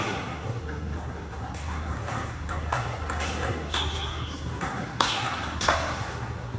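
Table tennis balls clicking off paddles and tables in irregular quick succession, from the rally in front and from neighbouring tables, each click echoing briefly in a large gym hall.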